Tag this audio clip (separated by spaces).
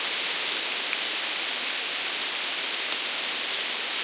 leafy wind through aspens